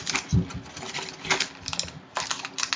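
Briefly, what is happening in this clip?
A cardboard trading-card box being opened by hand and a foil-wrapped card pack taken out and handled: irregular scrapes, taps and crinkling foil.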